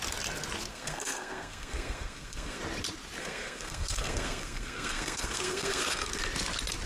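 Dry coconut palm fronds and husk fibre rustling and scraping as a climber shifts at the crown of the palm. Scattered sharp clicks of steel carabiners and climbing hardware, a few louder about half a second in, around three seconds and around six seconds.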